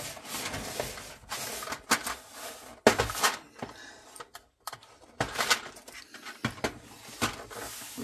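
White stackable plastic storage boxes with drawers being handled and fitted together on a table: a string of hard plastic knocks, clicks and scrapes, the loudest about two and a half seconds in.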